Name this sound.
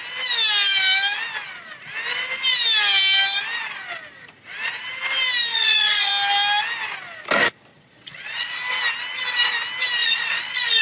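electric planer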